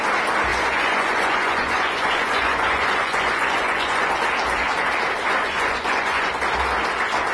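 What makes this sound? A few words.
applause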